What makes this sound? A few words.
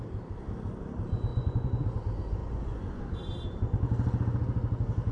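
motorcycle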